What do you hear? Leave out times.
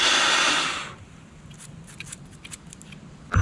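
A man's long, heavy exhale after chopping a wooden stake with a hatchet.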